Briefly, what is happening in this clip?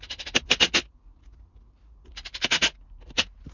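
Steel hand tools clinking as they are hung on wall hooks and snapped onto a magnetic tool strip.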